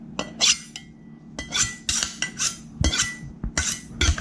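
A chef's knife drawn back and forth along a honing steel: a dozen or so quick metal-on-metal scraping strokes starting about half a second in, with a faint ring from the steel.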